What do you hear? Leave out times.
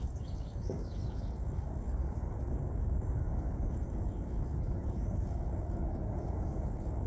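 Outdoor ambience: a steady high-pitched chorus of insects.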